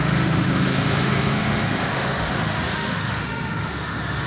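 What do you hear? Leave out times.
Steady low rumble of an engine running, even in level throughout.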